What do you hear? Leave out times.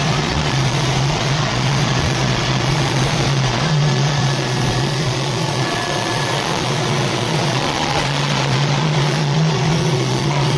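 Robot vacuum cleaners running, a Neato D7 and a Samsung POWERbot VR9300.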